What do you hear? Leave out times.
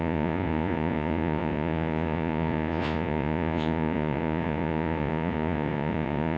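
KiHa 75 series diesel railcar running at speed, heard from inside the carriage: a steady drone of engine, wheels and rails.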